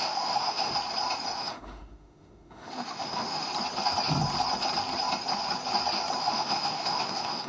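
Theo Klein toy Miele W1 washing machine running its wash cycle with a steady whirring, stopping for about a second about one and a half seconds in, then starting again: the pause between reverse tumbles of the drum.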